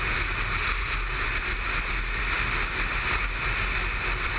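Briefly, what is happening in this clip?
Motorcycle cruising steadily at highway speed, heard from a camera mounted on the bike: a constant rush of wind and road noise over the engine, unchanging throughout.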